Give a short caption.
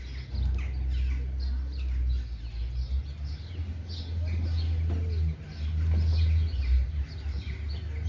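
Small birds chirping and calling with many short, high notes throughout, over a steady low rumble.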